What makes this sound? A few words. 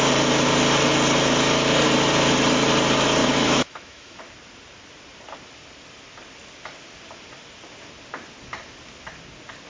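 sawmill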